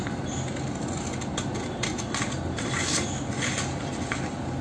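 Scissors cutting through a folded sheet of paper: several faint snips with paper rustling, from about one and a half seconds in.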